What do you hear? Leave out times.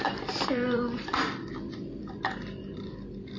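A few sharp plastic clicks and knocks from a hand balloon pump being handled as a balloon is fitted onto its nozzle.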